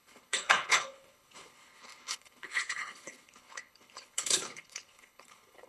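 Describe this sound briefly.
A plate and metal cutlery knocking against a wooden table.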